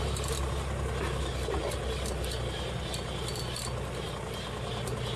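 Boat engine running steadily with a low drone, with a few light clicks and knocks on top.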